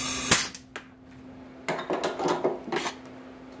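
Compressed shop air hissing steadily into the underdrive clutch circuit of a 68RFE transmission on an air-test stand, cut off about half a second in with one sharp pop as the air is released. A few light clicks and knocks follow.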